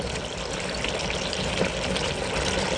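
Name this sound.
simmering sauce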